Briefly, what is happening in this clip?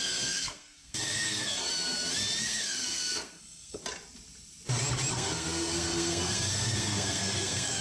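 Handheld pneumatic tool on an air hose running in bursts, its whine dipping and rising in pitch as it is loaded.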